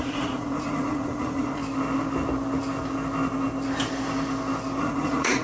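Steady hum of a running appliance or fan in a small room, then two sharp knocks near the end as a plastic measuring cup is knocked and set down on the table after the flour is tipped into the bowl.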